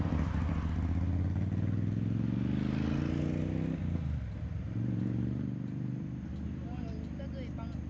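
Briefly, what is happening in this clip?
Motorcycle engine running under way.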